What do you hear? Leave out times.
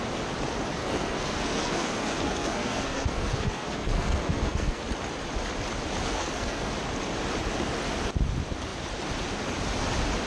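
Whitewater rapids rushing loudly around a kayak, mixed with wind buffeting the camera microphone.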